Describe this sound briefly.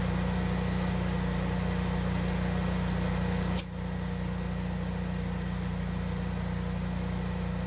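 Generac 22 kW air-cooled standby generator's twin-cylinder engine auto-starting after a utility power loss.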